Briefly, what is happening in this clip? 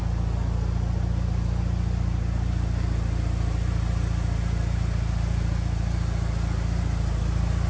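Mitsubishi Lancer Evolution VIII MR's turbocharged four-cylinder, a G-Force complete engine, idling steadily.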